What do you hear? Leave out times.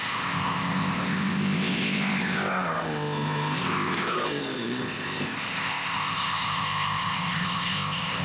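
Several sports cars, among them a BMW M3 and a Subaru Impreza, passing one after another at speed. Their engines run at high revs, and the engine note drops in steps as they shift gears.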